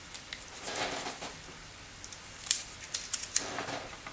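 Fine clicks and scrapes of metal tweezers working adhesive strips on a smartphone's bare metal mid-frame, with two short rustles about a second in and near the end.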